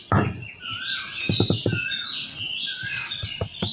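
Small birds chirping in short repeated phrases, with one sharp knock about a third of a second in and a few lighter clicks later on.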